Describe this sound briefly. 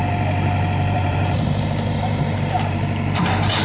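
Diesel engines running steadily: the Swaraj 744 FE tractor's three-cylinder diesel idles alongside a JCB 3DX backhoe loader's engine as the loader works.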